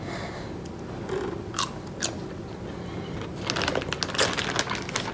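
Close-up crunching and chewing of a crisp dill pickle soaked in Kool-Aid. A couple of sharp crunches come about one and a half seconds in, then a run of quick crunching near the end.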